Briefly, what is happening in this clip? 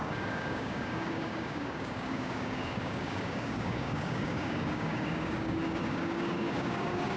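Road traffic running steadily.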